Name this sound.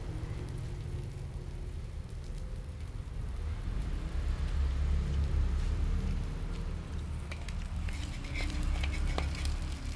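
frying food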